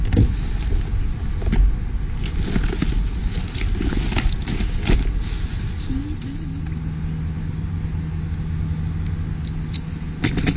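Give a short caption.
Handling noise on a kayak: scattered knocks and scrapes over a low rumble.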